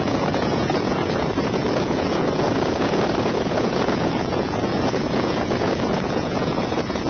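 Steady rushing noise of a helicopter in flight, heard from aboard, with wind buffeting the microphone.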